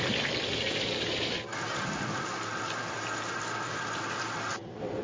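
Whole catfish deep-frying in hot oil in an aluminium wok: a steady sizzle. The sizzle changes abruptly about one and a half seconds in and loses its high hiss near the end.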